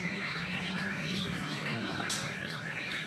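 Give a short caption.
Many caged white-rumped shamas (murai batu) singing at once, a dense overlapping chorus of chirps, whistles and rattling calls.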